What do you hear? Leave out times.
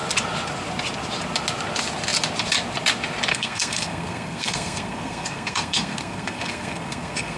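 Pokémon trading cards handled in the hand, slid and flipped one behind another, giving faint irregular clicks and snaps of card stock.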